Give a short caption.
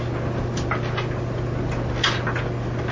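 Clothes dryer running.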